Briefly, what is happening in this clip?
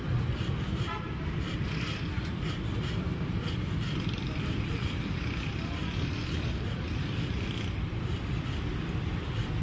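Street traffic running steadily with a low rumble and background voices.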